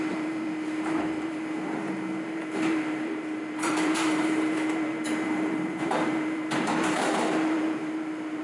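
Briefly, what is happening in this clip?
Stainless-steel wall cabinet's sliding doors being slid and knocked, with scattered clatter of kitchen utensils, over a steady hum of kitchen equipment.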